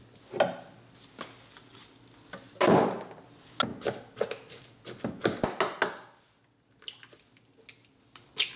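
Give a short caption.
Kitchen prep handling sounds: a plastic spatula scraping and tapping mashed steamed kabocha squash in a glass measuring jug, knocks of the jug and a plastic blender jar set down on a wooden counter, and walnuts poured into the blender jar with a dry rattle, in scattered bursts with quiet gaps between them.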